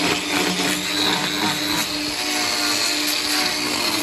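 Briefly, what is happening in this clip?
Handheld angle grinder with a hoof-trimming disc running and grinding down a cow's hoof horn, its whine dipping and rising again as the disc bites into the claw.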